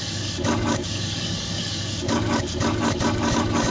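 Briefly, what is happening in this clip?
Locomotive cab sounds.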